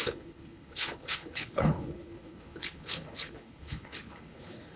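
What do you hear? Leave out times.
Trigger spray bottle of sanitizer squirting in quick runs of short hisses, about fifteen squirts in several groups.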